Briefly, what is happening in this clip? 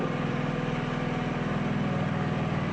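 John Deere 425 garden tractor's freshly rebuilt Kawasaki V-twin engine running steadily just after starting.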